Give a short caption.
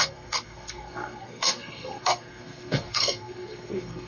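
Metal cutlery clinking and scraping against a ceramic plate while someone eats: a string of sharp, separate clinks.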